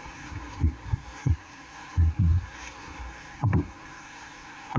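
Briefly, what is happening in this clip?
About six scattered dull thumps and taps, picked up through a computer microphone on a video call. They are the sounds of handling the computer and desk while the presenter tries to advance a stuck slide.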